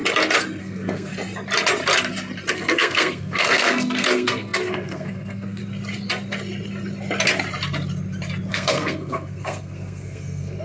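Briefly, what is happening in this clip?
Backhoe loader's diesel engine running steadily while its steel bucket digs into a pile of rock and soil.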